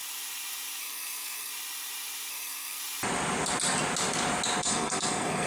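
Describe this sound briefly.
A steady, thin hiss for most of the stretch.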